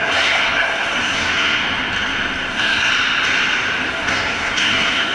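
Ice hockey skate blades scraping and carving the ice close to the goal, in three sudden surges: just under half a second in, a little under three seconds in, and near five seconds. Steady rink background noise runs underneath.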